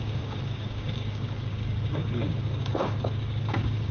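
A 4x4's engine idling steadily. About three seconds in there is one sharp crack, then two smaller snaps, as the tire's weight comes onto an orange plastic recovery board bridged over a stack of wood and rocks. The board bows under the load but does not break.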